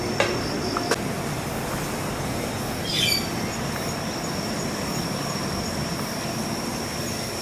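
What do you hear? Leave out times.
A steady high-pitched insect trill over a constant outdoor background hiss.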